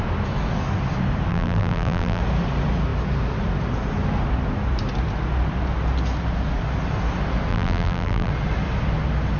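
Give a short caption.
Aerosol spray-paint can hissing as paint goes onto a concrete wall, over a steady low rumble.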